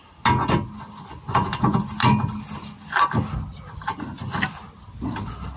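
A series of sharp metal clicks and knocks as a Ford Transit's brake disc and hub are worked onto the stub axle and wheel studs by hand. The loudest knock, about three seconds in, has a short high metallic ring.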